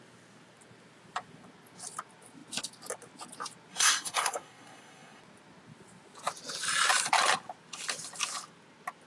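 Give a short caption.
Handling noise from fitting a steel pushrod wire into an elevon linkage on a model aircraft wing.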